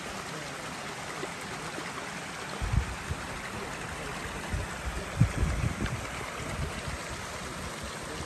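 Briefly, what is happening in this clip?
Creek water running steadily.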